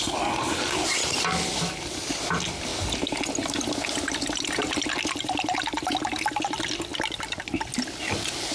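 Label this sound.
pouring water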